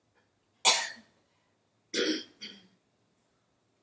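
A person clears their throat with a cough: one sharp burst about a second in, then two shorter ones a second later.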